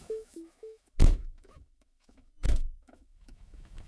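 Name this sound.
car door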